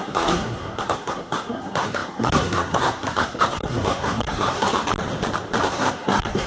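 A string of firecrackers going off in a rapid, irregular run of sharp cracks.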